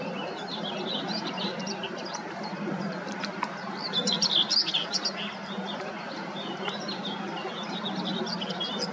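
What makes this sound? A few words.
warbler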